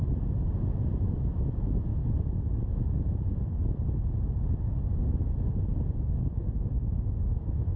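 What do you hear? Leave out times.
Steady low rumble of a car being driven at moderate speed: tyre and wind noise, with wind buffeting the microphone.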